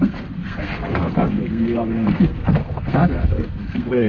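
Mostly voices: men speaking briefly on a small boat at sea, over a steady background of wind and water noise.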